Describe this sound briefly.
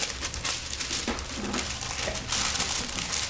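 A sheet of waxed paper crinkling in several bursts as it is handled and spread out by hand.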